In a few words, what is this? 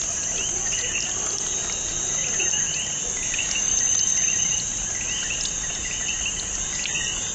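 cricket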